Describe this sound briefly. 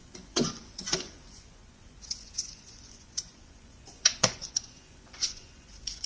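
Plastic ET 100D night-light wall plate clicking and tapping against the outlet and wall as it is fitted and pressed into place by hand. It makes an irregular run of light, sharp clicks.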